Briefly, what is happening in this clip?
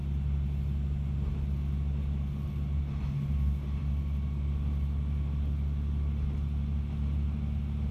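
Diesel railcar's engine running under power, heard inside the passenger cabin as a steady low drone.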